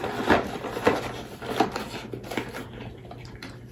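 A dog working at a cardboard tissue box with its mouth and paws: faint, irregular taps and scuffs of cardboard, fewer after about halfway through.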